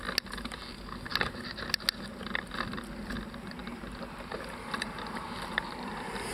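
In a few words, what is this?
bicycle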